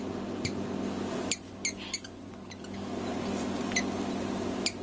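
A squeaky plush toy squeaking as a puppy chews it: about seven short, high squeaks, each falling in pitch, over a steady low hum.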